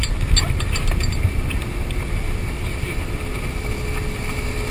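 Low rumble of wind and water washing around a camera at the sea surface, with a few faint clicks in the first second or so; a faint steady hum comes in near the end.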